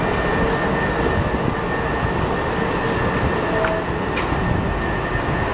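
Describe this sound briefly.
Washington Metro railcars moving along the platform, a steady rumble of wheels on rail with a thin high squeal held over it. The train comes to a stand with its doors open.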